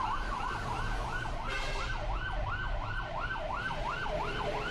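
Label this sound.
siren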